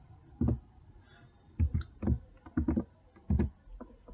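Typing on a computer keyboard: about eight separate keystrokes, irregularly spaced.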